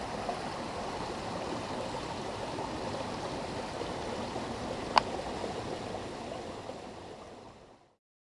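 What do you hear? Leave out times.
Steady rush of a mountain stream flowing over rocks.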